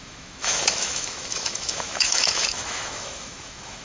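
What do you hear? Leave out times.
Close handling sounds at an ice-fishing hole.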